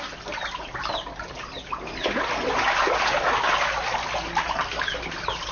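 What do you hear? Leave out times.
Shallow water splashing and dribbling as catfish are scooped with a plastic basket from a nearly drained concrete tank, the fish thrashing in the shallow water.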